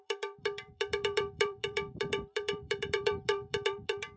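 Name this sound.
bell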